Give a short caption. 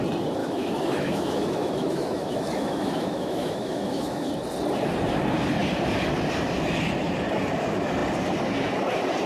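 Freight train tank wagons rolling past close by: a loud, steady rumble and clatter of steel wheels on the rails.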